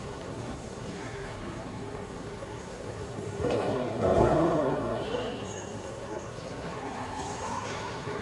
Poštovská, Brno-střed-Brno-město, Česko - Alfa Passage
Recorded on Zoom H4n + Rode NTG, 26.10.2015.